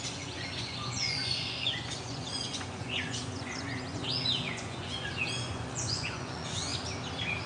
Leamington, ON, Canada - Point Pelee National Park DeLaurier House
Homestead of the DeLaurier family, built in the 1850s. Various migrating birds and one carpenter bee who takes a solo near the end.
Zoom H6 with MS stereo mic.